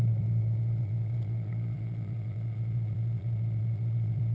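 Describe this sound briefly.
Steady low electrical hum of an aquarium pump running, heard through the water by a submerged camera.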